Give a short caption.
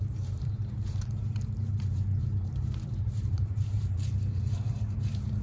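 Light crackling and rustling of dry leaves and twigs on a woodland floor, irregular small crackles over a steady low hum.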